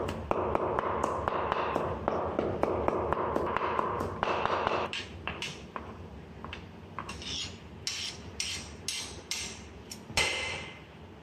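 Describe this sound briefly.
Cleaver chopping on a thick round wooden chopping board, mincing shallots and lemongrass.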